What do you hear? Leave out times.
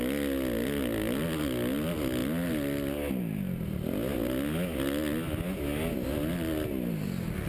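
Motocross bike engine revving up and dropping back over and over as the rider accelerates, shifts and rolls off through the turns, heard from a helmet camera.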